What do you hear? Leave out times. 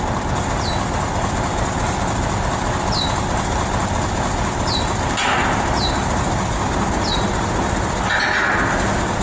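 Steady running noise of the boom truck's engine driving the crane hydraulics as the boom swings and the hook is lowered.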